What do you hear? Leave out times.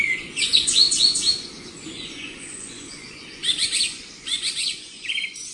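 Birdsong from a nature-sounds recording: birds chirping and singing in short, quick phrases throughout, over a faint steady background noise.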